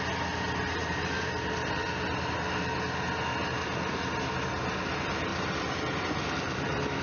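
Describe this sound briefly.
Freight train wheels squealing on the rails in high, broken bursts. After an abrupt cut comes the steady drone of a GM GT22CW diesel locomotive, with a constant high whine over it.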